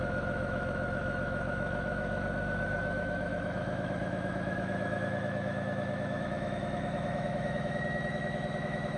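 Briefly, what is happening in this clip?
Volvo D12 12.1-litre inline-six diesel truck engine running on a test stand.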